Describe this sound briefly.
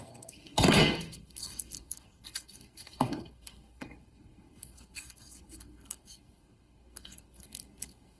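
Handling noise from the parts of a torn-down Stanley FatMax rechargeable spotlight: its battery pack, circuit board and wires are pulled about and moved among the plastic housing pieces, giving scattered light clicks and rustles.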